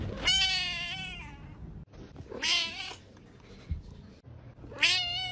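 A cat meowing loudly: three long, wavering meows, about two seconds apart.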